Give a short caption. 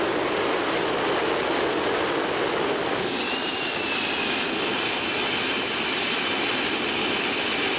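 Handmade turbojet engine, fitted with a new compressor wheel and housing, running on a test stand.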